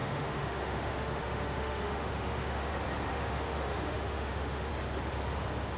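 Diesel semi-truck driving slowly past, its engine running steadily under road and traffic noise. The sound holds at a constant level, with a deep low drone.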